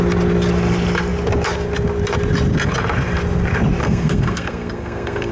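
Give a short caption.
Wires being handled and pushed through a rubber grommet into a metal junction box: rustling and light clicks over a steady mechanical hum.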